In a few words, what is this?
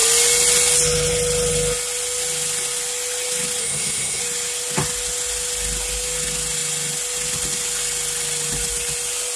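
power tool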